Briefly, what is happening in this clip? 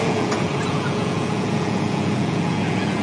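An engine running steadily, with faint voices mixed in.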